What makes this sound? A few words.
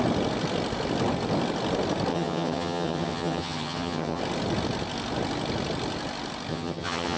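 aircraft engine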